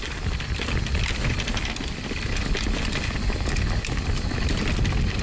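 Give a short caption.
Orbea Rise e-mountain bike ridden over a rough trail: tyres crunching over stones and gravel with constant small clicks and rattles from the bike, under low wind buffeting on the helmet or chest camera's microphone.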